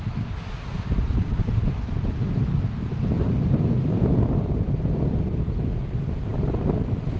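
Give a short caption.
Wind buffeting the microphone over sea waves breaking on a beach.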